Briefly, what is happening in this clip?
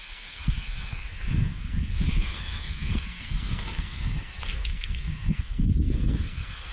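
Aerosol spray-paint can hissing in long sprays, breaking off briefly a few times.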